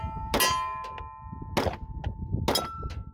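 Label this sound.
pistol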